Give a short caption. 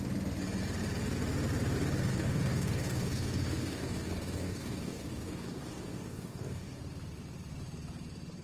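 Predator 459 single-cylinder engine running steadily aboard the jet boat, with water rushing around the hull.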